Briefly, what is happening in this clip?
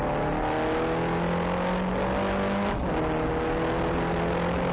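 Engine of an R58 Mini John Cooper Works Coupe race car, a turbocharged four-cylinder, heard loud from inside the cabin under hard acceleration. Its pitch climbs.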